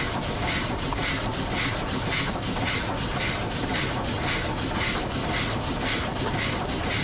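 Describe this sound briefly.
W class steam locomotive running along the line.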